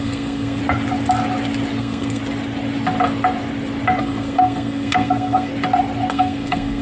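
A metal spatula clinking and scraping against a cooking pan while stirring: irregular short clinks, each ringing briefly, over a steady hum.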